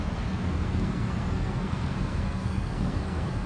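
Diesel freight locomotives approaching, a steady low engine rumble.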